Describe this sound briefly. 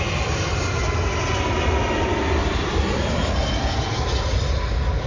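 Airliner passing close by.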